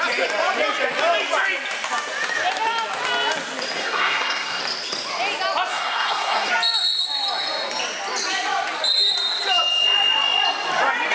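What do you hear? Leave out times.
Basketball game in a gym: spectators and players talking and calling out over one another, with a basketball bouncing on the court.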